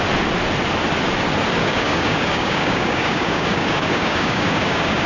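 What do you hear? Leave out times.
The Merced River's whitewater rushing over the granite lip of Nevada Fall, a loud, steady rush of water.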